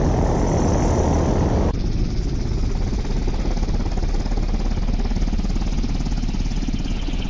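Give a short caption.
Alpha 800 unmanned helicopter descending in autorotation: a loud, steady, low rumble of rotor and airflow noise.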